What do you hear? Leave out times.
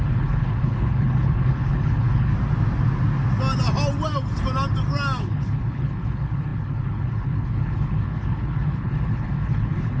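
Steady low rumble of a car driving through a road tunnel, heard from inside the cabin: tyre and engine noise.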